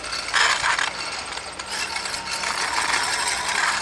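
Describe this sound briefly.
Rail bike, a bicycle with an outrigger arm, rolling along steel rails: a steady rattle of wheels and frame, with a few sharper knocks.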